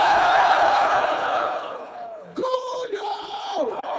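Large crowd cheering and screaming loudly for about two seconds as a vote by noise for an MC, then dying down; a single man's drawn-out shout follows near the end over the remaining crowd.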